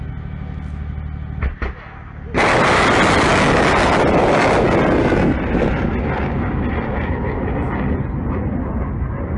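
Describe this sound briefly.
A steady low engine hum.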